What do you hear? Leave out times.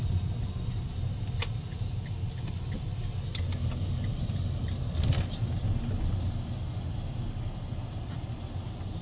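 Car engine and road noise heard from inside the cabin while driving: a steady low rumble.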